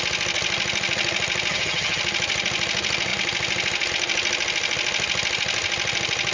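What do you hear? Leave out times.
Suffolk Iron Foundry 75G14 four-stroke side-valve single-cylinder engine on a Suffolk Colt cylinder lawnmower, running steadily at an even speed.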